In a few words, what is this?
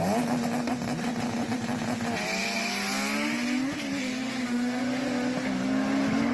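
car engine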